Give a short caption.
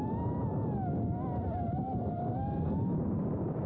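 Emax Babyhawk 2 HD FPV quadcopter's brushless motors and propellers whining in flight, the pitch rising and falling with throttle, over a low rumble of wind on the microphone.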